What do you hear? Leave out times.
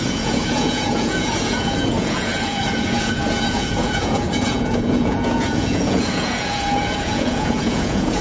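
A set of class 73 electro-diesel locomotives running past close by, their engines working, with a high wheel squeal on the curved track.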